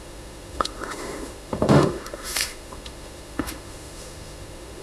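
A few light metallic clicks and knocks from handling a G.Loomis Venture fly reel and small tools, the loudest about two seconds in.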